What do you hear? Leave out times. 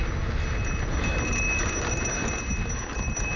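Mountain bike rattling over a rough downhill trail, tyres rolling on dirt under a steady low rumble of wind on the microphone.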